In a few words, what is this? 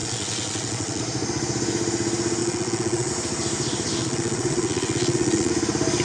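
engine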